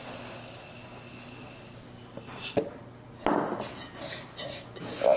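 Dry brown rice grains pouring from a glass jar into a metal rice cooker pot, a steady hiss of grains. About three seconds in comes a sharp knock, followed by clinks and rattles as the jar is set down and the pot is handled.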